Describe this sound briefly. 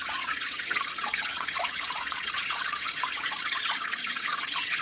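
Steady running, trickling water, with a few brief sharper splashes standing out now and then.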